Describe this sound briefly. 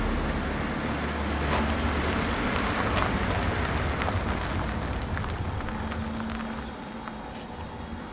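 Compact pickup truck's engine running as it drives slowly up a street and rolls to a stop, with tyre and road noise.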